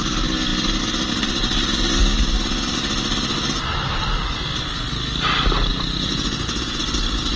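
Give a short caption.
Yamaha YZ250X two-stroke dirt bike engine being ridden, revving up again and again in rising sweeps as the throttle is opened along a trail, between steadier stretches.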